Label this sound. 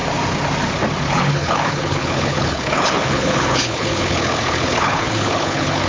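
truck engine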